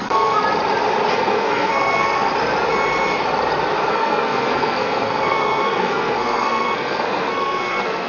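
Reversing beeper of an RC model truck sounding in short, evenly spaced beeps, in two runs with a pause between them, over a steady hum and general hall noise.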